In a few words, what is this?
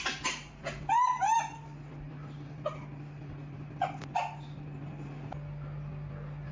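monkey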